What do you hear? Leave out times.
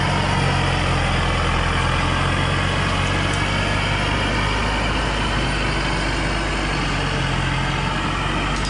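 Diesel engine of a Thaco Forland 4WD truck, fully loaded with acacia logs, running steadily as it crawls along a dirt track.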